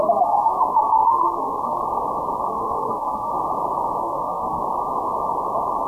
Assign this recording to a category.
Sound effects > Animals